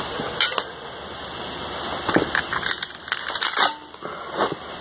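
Steel pliers clicking and scraping against a bronze casting and the rim of a steel casting flask as the casting is worked loose from the sand. A scatter of sharp metallic clicks, a couple early, then quicker clusters in the second half and near the end.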